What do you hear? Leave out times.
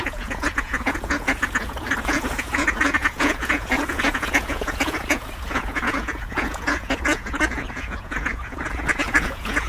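A flock of ducks quacking continuously, many short calls overlapping, over a steady low rumble.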